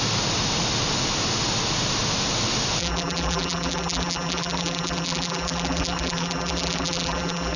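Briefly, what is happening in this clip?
Machine-room noise of a class E94 electric locomotive underway, heard from inside the machine room: a steady, loud rush of cooling-fan air with a faint steady hum through it.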